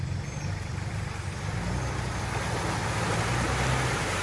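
Off-road 4x4's engine running as it crawls through a muddy, waterlogged track, growing louder as the vehicle comes close.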